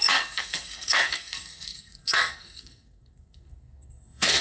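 Crosman 760 Pumpmaster air rifle being worked: three sharp clacks of its mechanism about a second apart, then a single louder crack near the end.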